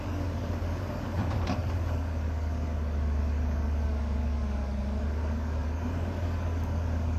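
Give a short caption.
JCB 380 tracked excavator's diesel engine running steadily close by, a deep hum, with a few short sharp knocks from the machine scattered through.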